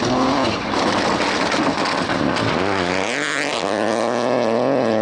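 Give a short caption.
Rally car engine at high revs on a gravel stage, the pitch stepping through gear changes as it approaches.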